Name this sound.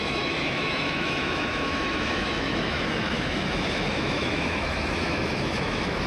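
jet engine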